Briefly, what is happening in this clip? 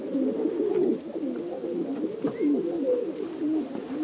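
A flock of domestic pigeons, Macedonian Dunek, cooing continuously in overlapping low, wavering calls.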